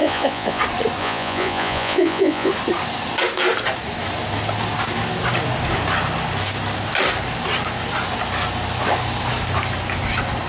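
Lawn sprinkler spraying water with a steady hiss while German Shepherds play in the spray. Scattered sharp splashy hits and claw clicks are heard, the loudest a little over three seconds in and about six and a half seconds in, with a brief dog vocalization about two seconds in.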